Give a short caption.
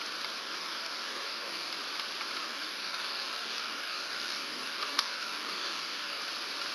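Steady rain hissing on the pine branches and nest, picked up by an outdoor nest-cam microphone, with a few sharp ticks.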